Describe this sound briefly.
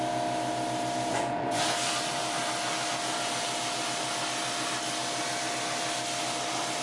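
CNC plasma torch cutting 16-gauge sheet steel at 150 inches per minute.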